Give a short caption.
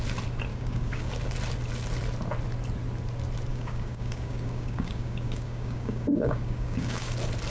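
Close-miked eating of a crispy fried spring roll.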